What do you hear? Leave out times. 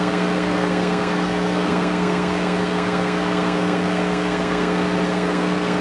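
Steady electrical mains hum: a low, even buzz of several fixed tones, unchanging throughout, with nothing else heard.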